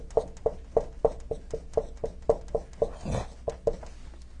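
Dry-erase marker writing on a whiteboard: a quick, regular run of short strokes, about four a second.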